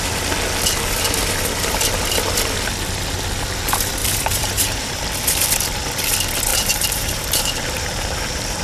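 Chicken sizzling and bubbling in an aluminium pot on the fire, with scattered small crackles over a steady low rumble.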